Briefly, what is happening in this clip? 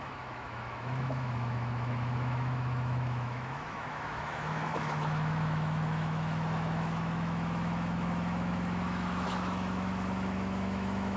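Audi B7 S4's 4.2-litre V8 through a Milltek exhaust with resonator, heard from the rear of the car, pulling at low revs with a steady exhaust drone that slowly rises in pitch.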